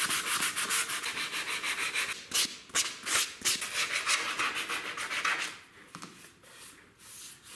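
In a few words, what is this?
hand sanding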